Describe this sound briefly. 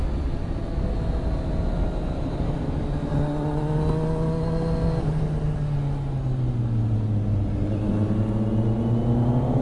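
Kawasaki Z900 inline-four engine and exhaust heard from the rider's seat, pulling up through the gears.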